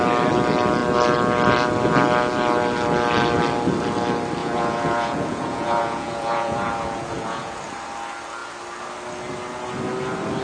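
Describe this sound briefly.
Radio-control model Pitts biplane's engine and propeller in flight, one steady buzzing note. It fades as the plane moves away.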